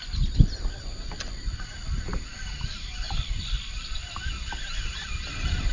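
Outdoor ambience: birds calling faintly over a steady high insect drone, with scattered low thumps on the microphone.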